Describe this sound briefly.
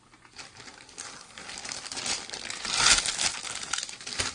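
Plastic toy train car being handled and turned over in the hands.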